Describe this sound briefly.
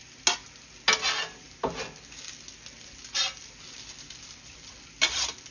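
Rice with peas and carrots frying on a hot steel flat-top griddle, a steady sizzle under many sharp clacks and scrapes as a metal spatula and a food scraper chop and turn it against the steel.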